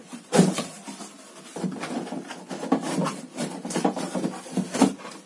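Cardboard box being opened by hand: flaps rustling and scraping, with two sharper knocks, one about half a second in and one near the end.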